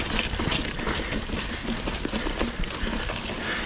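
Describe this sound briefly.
Mongoose Ledge X1 full-suspension mountain bike rolling over a rocky dirt trail: tyres crunching over stones and the bike rattling, with frequent short clicks and knocks over a steady low rumble.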